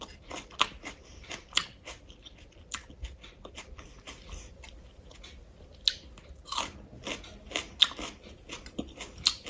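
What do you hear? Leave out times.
Close-miked chewing and mouth sounds of a person eating rice, chole (chickpea curry) and puri by hand, with irregular wet clicks and smacks throughout.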